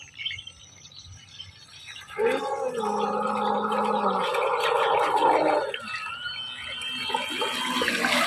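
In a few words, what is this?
RC boat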